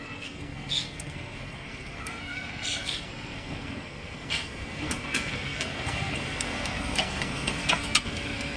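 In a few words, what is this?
street traffic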